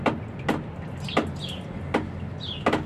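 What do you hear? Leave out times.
Scattered clicks and knocks of hand work on a car's oil filter from underneath.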